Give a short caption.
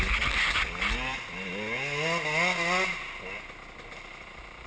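Enduro motorcycle engines running on a muddy trail.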